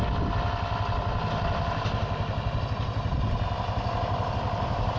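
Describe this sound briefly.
Four-wheeler engine running steadily while driving over rough field ground.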